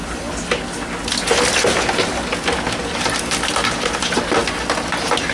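Shallow water splashing and sloshing in a plastic tub as a hand grabs live mangrove crabs among wet grass, with many scattered sharp clicks and knocks, thicker from about a second in.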